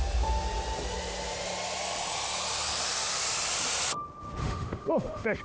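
A soundtrack riser: a swelling whoosh of noise with a few held tones builds for about four seconds, then cuts off abruptly. A man then starts shouting excitedly, "Big fish!", over a faint held tone.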